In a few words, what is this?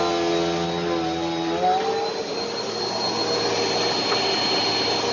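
vacuum cleaner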